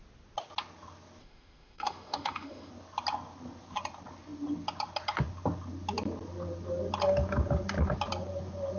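Computer keyboard typing and mouse clicks: a new file is created through the right-click menu and named. The clicks come irregularly, over a low hum that grows louder about halfway through.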